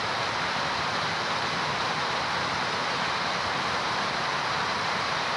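Heavy rain pouring steadily on trees and garden foliage, an even, unbroken hiss.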